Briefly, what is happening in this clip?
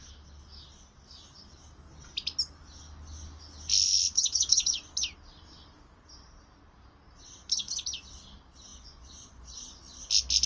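Grey-headed goldfinch singing.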